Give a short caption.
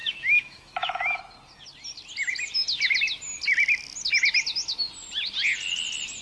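Forest birdsong.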